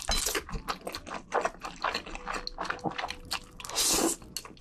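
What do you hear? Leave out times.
Black bean sauce noodles being slurped and chewed close to the microphones.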